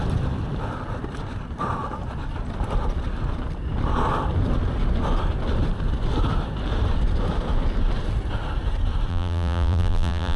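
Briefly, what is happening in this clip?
Mountain bike descending a dirt downhill track at speed: tyres on loose dirt, with frequent rattles and knocks from the bike over bumps, and wind rumbling on the microphone.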